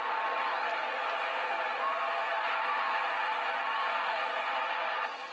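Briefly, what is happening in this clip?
Boxing-arena crowd noise from an old fight broadcast: a steady roar of many voices, heard thin through a TV speaker.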